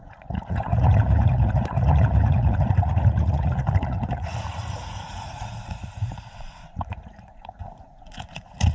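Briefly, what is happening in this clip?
Scuba diver's breathing heard underwater.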